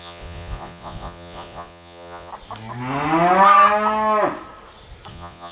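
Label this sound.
cow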